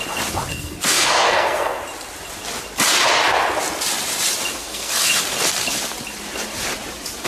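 Two shotgun shots about two seconds apart, each echoing and fading over about a second through the woods.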